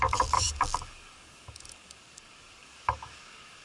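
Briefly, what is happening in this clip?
Sharp clicks and knocks of fishing gear handled aboard a kayak, coming in small clusters with quiet between, some carrying a low thud.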